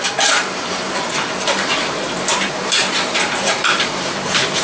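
Hands handling the wiring and cable ties inside a plastic growlight housing: faint, irregular small clicks and ticks, about a dozen over a few seconds.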